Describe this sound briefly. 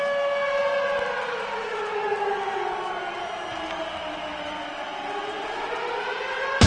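Air-raid siren wailing in slow cycles.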